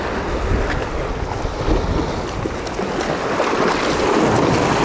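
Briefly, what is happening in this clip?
Waves surging and washing over jetty rocks, with wind buffeting the microphone.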